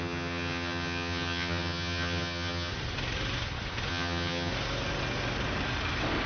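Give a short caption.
Go-kart engine running hard at speed, heard from on board the kart over a steady rush of noise.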